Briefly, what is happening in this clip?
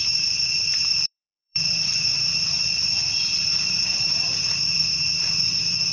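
Steady high-pitched insect chorus, an unbroken drone at two or three even pitches, over a low rumble.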